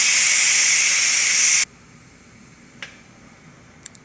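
Ninja Foodi pressure cooker's release valve venting steam in a steady hiss: the remaining pressure being released by hand. The hiss cuts off suddenly about two seconds in as the pressure is spent, followed by a few faint clicks.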